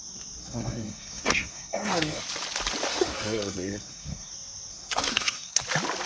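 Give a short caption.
Steady high-pitched chirring of an insect chorus, with scattered short clicks and knocks of fishing gear.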